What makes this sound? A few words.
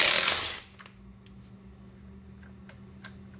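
impact wrench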